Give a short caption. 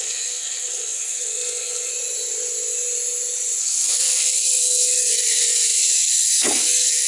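Small van's engine running, heard close to the open engine bay as a steady hiss with a high whine and a steady hum.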